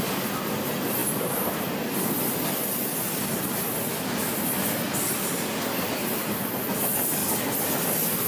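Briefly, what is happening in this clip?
Intermodal freight train's double-stack container cars and trailer flatcars rolling past steadily: continuous wheel and rail noise with rattling cars, and intermittent high-pitched squeals.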